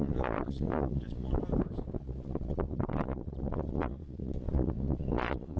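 Gusty wind buffeting a handheld camera's microphone, a loud, uneven rumble, with broken fragments of a man's voice over it.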